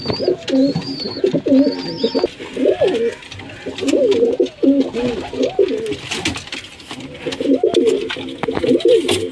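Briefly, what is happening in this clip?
Desi highflyer pigeons cooing over and over in a small loft.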